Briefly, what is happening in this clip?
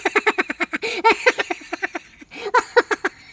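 A woman laughing in quick, high-pitched bursts, short 'ha-ha' pulses that come in several runs.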